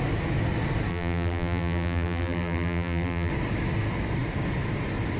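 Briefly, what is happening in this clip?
Cessna 172SP's four-cylinder Lycoming engine and propeller running steadily, heard inside the cabin during the landing, slowly getting quieter.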